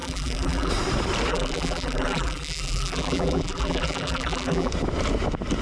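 A mountain bike riding fast down a dirt jump trail: wind rushing over the microphone with tyre roar and frequent rattles and knocks from the bike. The noise drops briefly about two and a half seconds in.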